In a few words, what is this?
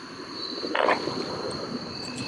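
fishing tackle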